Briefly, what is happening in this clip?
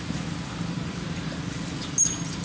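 A road vehicle passes.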